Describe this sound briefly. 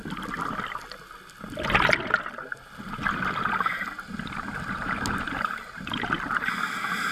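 Scuba diver's breathing through a regulator, picked up by a camera in an underwater housing.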